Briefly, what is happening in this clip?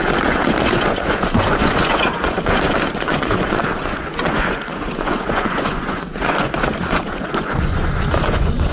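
Touring bicycle rolling over a rough road: a crackling rush of tyre and ride noise full of small clicks.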